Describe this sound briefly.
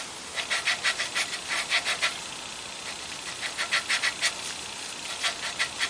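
Exhaust valve being hand-lapped into its seat in an aluminium Subaru cylinder head: the lapping stick is twirled quickly back and forth, and the valve face grinds against the seat through the abrasive paste.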